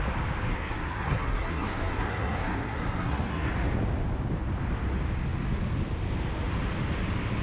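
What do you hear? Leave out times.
A car driving through city traffic: a steady rumble of wind and tyre noise with the sound of surrounding traffic.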